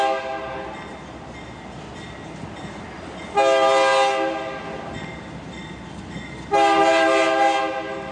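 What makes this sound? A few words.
train horn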